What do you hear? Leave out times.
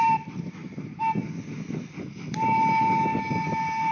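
Steam train whistle blowing a steady single note in blasts.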